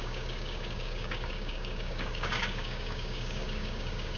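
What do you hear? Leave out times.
Diesel engine of a tracked hydraulic excavator idling steadily, with a few short clunks.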